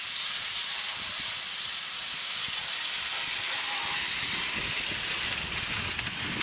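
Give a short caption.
3-1/2 inch gauge CPR Hudson live steam model locomotive running.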